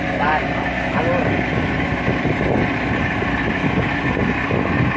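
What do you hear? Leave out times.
A 40-horsepower outboard motor running at steady cruising speed, with wind and water rushing past the fibreglass hull.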